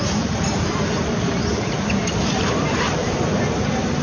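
A steady high-pitched insect drone over a low background murmur, with one sharp click near the end.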